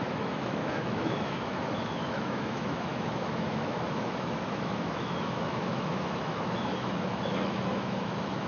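Steady outdoor background noise, an even rushing rumble like distant road traffic, with a faint low hum coming in around the middle.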